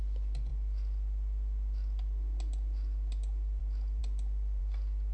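Scattered clicks of a computer keyboard and mouse, a few sharp taps a second with gaps between, over a steady low electrical hum.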